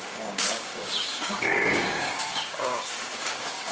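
A large animal, either the cutting horse or the bison it is working, gives one short, loud, breathy blast about halfway through. Quieter sounds lie around it.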